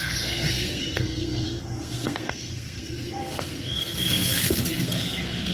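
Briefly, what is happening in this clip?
Outdoor ambience with birds chirping and a few sharp clicks.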